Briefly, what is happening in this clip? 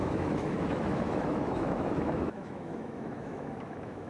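Outdoor street ambience picked up by the camera microphone.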